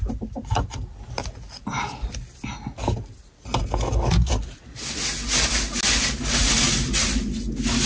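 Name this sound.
hay rustling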